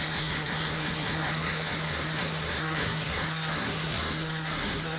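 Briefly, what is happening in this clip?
Lazair ultralight's twin two-stroke engines running steadily in level flight, a loud even drone, with wind buffeting the microphone in the open cockpit as an uneven low rumble.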